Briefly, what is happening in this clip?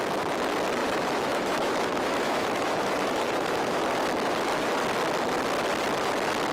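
Onboard sound of a BMW F650 motorcycle at road speed: a loud, steady rush of wind over the microphone, with engine and road noise blended in and no separate engine note standing out.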